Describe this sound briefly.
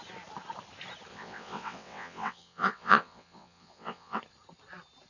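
A flock of ducks and chickens calling.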